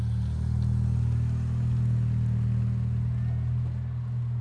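Mitsubishi Lancer sedan's four-cylinder engine and exhaust as the car drives past, a loud, steady low drone at even revs.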